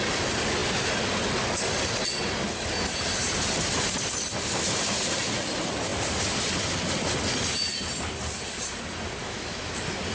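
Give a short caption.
Loaded coke hopper cars of a freight train rolling past: a steady rumble and clatter of steel wheels on the rails.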